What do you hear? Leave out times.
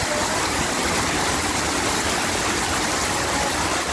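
Heavy rain falling on a wet, puddled street, a steady hiss of water.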